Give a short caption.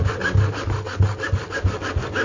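Hacksaw cutting through the plastic case of a Bosch S5 car battery.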